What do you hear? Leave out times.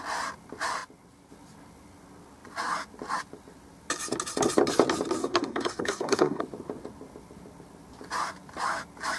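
Paintbrush strokes on canvas: short scratchy strokes, often in quick pairs.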